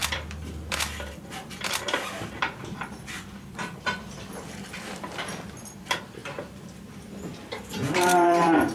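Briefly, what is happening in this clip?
Cows mooing.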